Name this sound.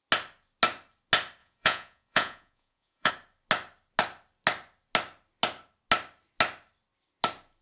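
hammer on anvil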